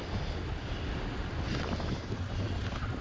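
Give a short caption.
Wind buffeting the microphone, a heavy low rumble.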